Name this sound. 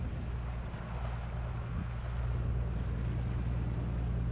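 boat engine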